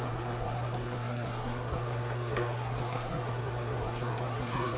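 Bathtub tap running into the tub: a steady wash of water over a steady low hum, with a few faint clicks.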